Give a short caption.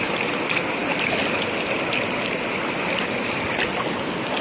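Fast, turbulent river water rushing close by: a steady rush, with a few brief sharp ticks scattered through it.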